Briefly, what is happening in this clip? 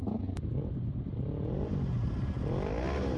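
Quad ATV engines.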